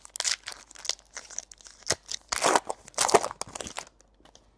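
Foil wrapper of a trading card pack crinkling and tearing while the cards are handled, a run of quick crackly rustles that stops about four seconds in.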